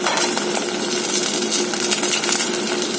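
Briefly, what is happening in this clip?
Eggs sizzling and crackling in a hot cast-iron skillet, a steady frying hiss with frequent small pops and clicks. A steady low hum runs underneath.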